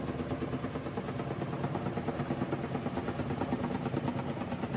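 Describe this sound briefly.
Helicopter flying overhead with a load slung beneath it, its rotor beating in a fast, steady pulse over a steady engine tone.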